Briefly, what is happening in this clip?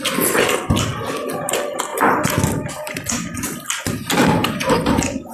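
Close-up eating sounds: fingers mixing and scooping curry-soaked rice on stainless steel plates, with chewing and lip smacking from full mouths, heard as a steady run of irregular small clicks and taps.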